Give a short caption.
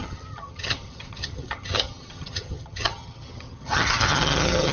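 Scattered clicks and knocks.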